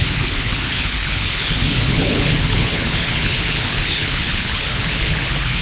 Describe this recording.
a huge amount of birds gathering in the trees in autuum, soundmap d: social ambiences/ listen to the people in & outdoor topographic field recordings